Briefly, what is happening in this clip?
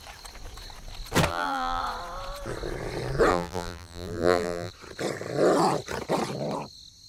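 Dog barking.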